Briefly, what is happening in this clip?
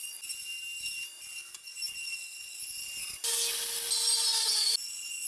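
Power tools working wood: a steady high whine over rough cutting and grinding noise.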